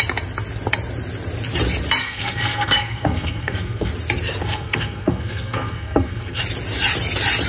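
Wooden spatula stirring and scraping a tomato-and-onion masala around a nonstick frying pan, with irregular taps against the pan over a light sizzle of the oil.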